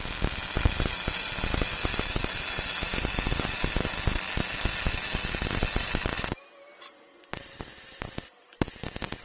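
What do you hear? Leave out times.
Electric arc welding on a steel tractor wheel rim.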